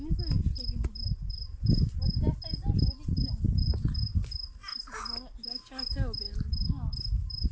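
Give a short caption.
A cricket chirps steadily throughout in high, evenly spaced pulses.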